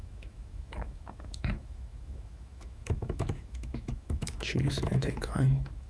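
Typing on a computer keyboard, scattered key clicks through the first few seconds. Near the end a voice mutters under its breath, the loudest part.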